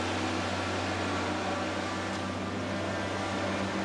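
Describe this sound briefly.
Diesel engines and hydraulics of a Liebherr R962 Litronic hydraulic excavator and a Mercedes dump truck running steadily while the excavator digs soil and loads it into the truck's tipper body.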